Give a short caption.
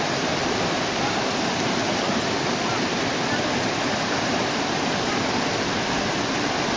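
Shallow mountain river rushing steadily over rocks and a small cascade, an even hiss of running water.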